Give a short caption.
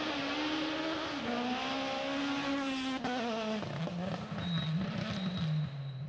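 Kit-Car/S1600 rally car engine at high revs on a gravel stage, its pitch climbing and stepping with gear changes.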